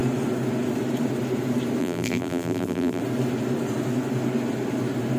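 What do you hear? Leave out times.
A steady low hum from a kitchen appliance.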